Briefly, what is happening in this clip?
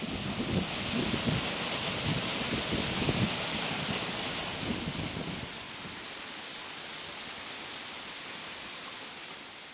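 Large mountain waterfall: water pouring onto rocks as a steady hiss.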